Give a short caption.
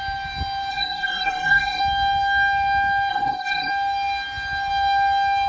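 Federal Signal 2001-130 rotating electromechanical outdoor warning siren sounding a steady single-tone alert for a tornado warning.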